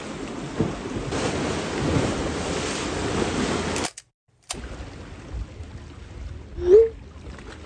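Sea waves washing against a concrete quay, a steady rushing that drops off suddenly about four seconds in, leaving a quieter wash of water. About seven seconds in, one short rising cry stands out above it.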